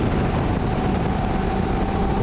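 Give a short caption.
Rental kart engine running flat out on track, heard from an onboard camera with wind rushing over the microphone. The engine note rises and falls slowly through the corners and straights.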